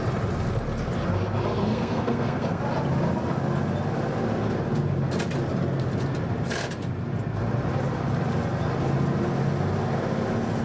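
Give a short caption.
Vintage Fiat truck's diesel engine running, heard inside the cab, with its pitch dropping and picking up again as the driver double-clutches through gear and range-reducer changes.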